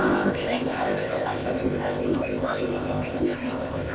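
Several people talking at once: overlapping, indistinct chatter from onlookers in a large sports hall.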